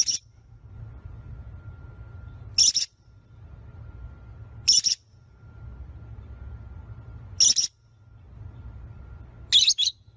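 A small parrot giving short, shrill squawks, five of them about two and a half seconds apart, over a low steady hum.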